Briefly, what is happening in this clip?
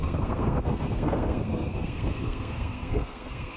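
Mountain bike rolling fast down a dirt forest trail: a steady low rumble of tyres over the ground with constant rattling and knocks from the bike.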